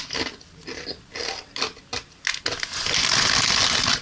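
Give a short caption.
Someone eating spicy crisps, crunching and chewing, while a plastic snack bag crinkles and rustles in irregular bursts.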